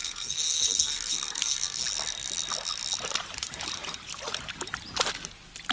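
Water trickling and sloshing around a fishing kayak, with a steady high hiss that stops about halfway and a few sharp knocks on the boat in the second half.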